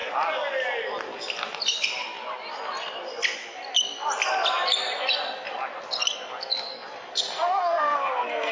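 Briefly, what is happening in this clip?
Basketball being dribbled and bounced on a hardwood court, with sneakers squeaking and players and spectators calling out, all echoing in a large sports hall.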